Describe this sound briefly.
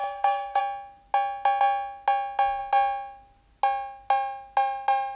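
Roland TR-808 drum machine cowbell.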